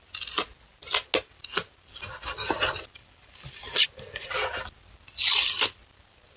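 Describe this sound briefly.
Close-up paper-crafting sounds: paper cutouts and stickers rustling, peeling and being pressed onto a journal page, with sharp ticks and taps from a fine-tipped tool. They come in short, irregular bursts.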